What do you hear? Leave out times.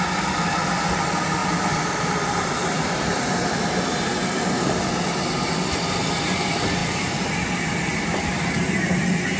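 GWR Large Prairie 2-6-2 tank steam locomotive moving slowly past at close range and pulling away.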